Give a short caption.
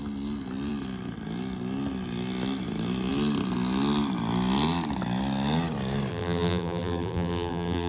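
Piston engine and propeller of a large RC aerobatic airplane running throughout, its pitch swinging up and down again and again as the throttle is worked through 3D manoeuvres, including a nose-up hover.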